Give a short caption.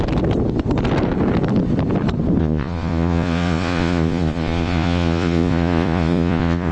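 Honda CRF450RL's 450 cc single-cylinder four-stroke engine pulling hard at speed.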